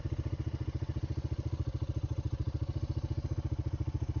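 Low, steady rumble of a car on the move, heard from inside, throbbing evenly about a dozen times a second.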